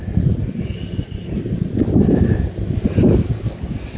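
Wind rumbling on a handheld phone microphone, with a couple of soft thumps about two and three seconds in.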